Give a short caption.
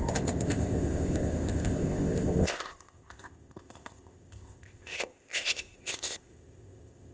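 A steady background hum that stops abruptly.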